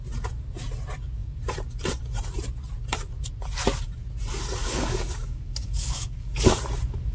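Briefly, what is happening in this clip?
Hands rummaging in a cloth drawstring sack.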